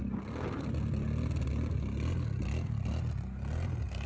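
Kawasaki Brute Force ATV engine revving hard under load, its pitch wavering, as the quad sits stuck with its wheels buried in deep snow.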